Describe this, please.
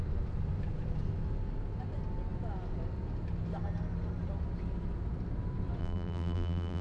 Sound effects > Vehicles
Travelling in the front of a bus. (Take 1) I made this recording while sitting in the front of a bus, just behind the driver, travelling from Manila to Palico, in the Philippines. One can hear the atmosphere in the vehicle, with the engine, the bumps of the road, the driver honking sometimes, as well as some people talking and/or eventually using their mobile phones to watch some videos or make some video calls (but nothing disturbing), and the doors of the bus opening and closing when someone comes in or exits. Recorded in August 2025 with a Zoom H5studio (built-in XY microphones). Fade in/out applied in Audacity.